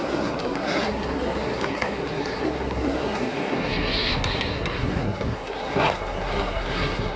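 Shallow mountain stream running over stones around a wading angler, a steady rush of moving water, with a couple of short sharp sounds in the second half.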